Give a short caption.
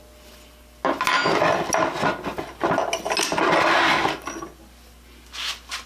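A small bench vise being handled and reassembled by hand.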